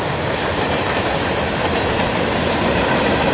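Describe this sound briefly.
A CSX freight train's covered hopper cars rolling steadily past, with the steady rumble of steel wheels on rail and the click of wheels over the rail joints.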